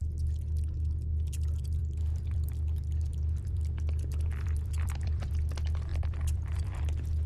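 A deep, steady hum that pulses a few times a second, with scattered faint clicks and crackles over it.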